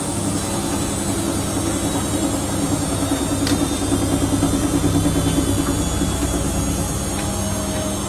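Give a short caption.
Two front-loading washing machines, a Siemens Siwamat IQ 716 and a Bosch Aquasensor WFP3231, running together with their drums turning: a steady machine hum and whir.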